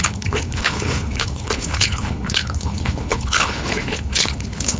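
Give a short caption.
Close-miked biting and chewing of crispy breaded fried chicken wings coated in cheese sauce: dense crunching and crackling of the breading.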